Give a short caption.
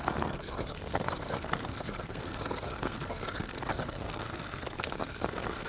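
Toros GP 500 riding along the road, its engine running under steady wind and road noise on the handlebar-mounted camera.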